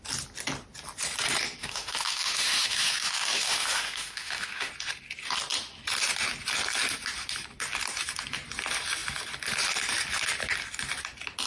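Small clear plastic zip-lock parts bag of screws crinkling as it is handled and opened, in irregular bursts of crackling.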